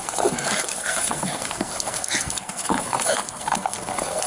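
Handling noise on a police body camera: rustling and rubbing against the microphone with irregular knocks and footsteps, and a few brief muffled voice sounds.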